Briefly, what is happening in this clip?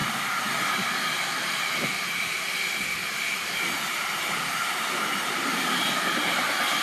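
Container freight train passing at speed on the adjacent track.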